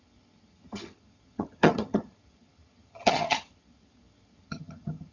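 Pliers being handled on a workbench mat: a few short knocks and scrapes, the loudest about two seconds in, and a quick run of small clicks near the end.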